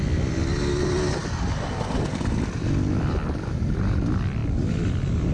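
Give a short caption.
Dirt bike engines.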